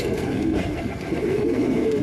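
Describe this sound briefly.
Domestic pigeons cooing, low wavering coos repeating throughout.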